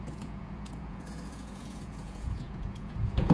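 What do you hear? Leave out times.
Corrugated cardboard cut with a utility knife along a ruler, heard as faint scrapes and clicks.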